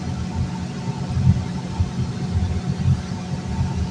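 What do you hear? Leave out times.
Bulldozer's diesel engine running steadily, heard from inside the cab as a low rumble with a faint steady whine.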